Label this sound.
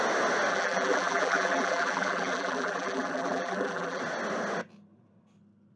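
television static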